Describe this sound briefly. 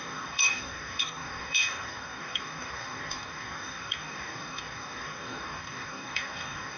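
Metal fork clinking against a ceramic plate while picking up pasta.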